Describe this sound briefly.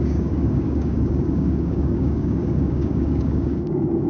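Steady in-flight cabin noise of a Boeing 737-800: a dense, low rumble of engines and airflow.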